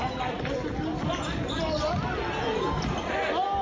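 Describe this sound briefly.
Live basketball game in a gym: the ball bouncing on the hardwood court, with repeated thumps, over shouting and chatter from players and spectators.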